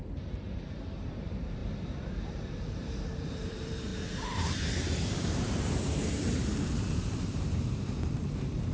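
Steady rumble and rushing noise of a moving vehicle, growing louder and brighter about halfway through.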